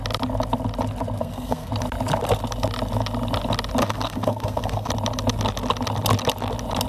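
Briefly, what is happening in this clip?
Mountain bike ridden down a dirt trail covered in dry leaves: tyres rolling over leaves and dirt, and the bike rattling with many small knocks over the bumps, over a steady rumble.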